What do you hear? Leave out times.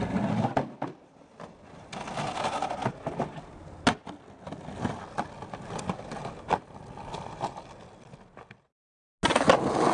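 Skateboard wheels rolling on concrete, with sharp knocks of the board during tricks.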